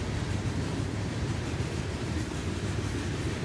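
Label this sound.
freight train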